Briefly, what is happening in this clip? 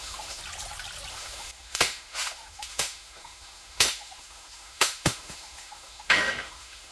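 Steady crackling wash of water, like rain or trickling water.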